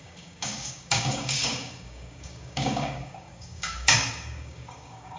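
Metal ladle stirring thick curd vermicelli in a stainless steel pot: a few short, wet scraping strokes against the pot, then a sharp metal clink about three and a half seconds in.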